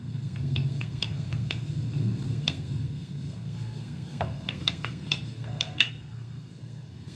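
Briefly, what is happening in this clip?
Wooden rolling pin rolling out a ball of tortilla dough on a floured marble board: irregular light clicks and taps of the pin against the stone, over a low steady hum.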